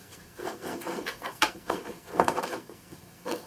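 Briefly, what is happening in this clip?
A dog's claws clicking and scuffing on a hardwood floor as it moves about, with a light plastic cup being nosed and knocked across the floor, in irregular clusters of short clicks with quiet gaps between.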